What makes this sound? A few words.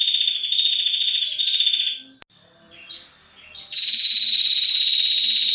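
tailorbird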